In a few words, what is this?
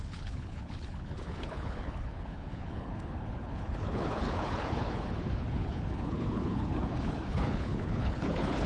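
wind and surf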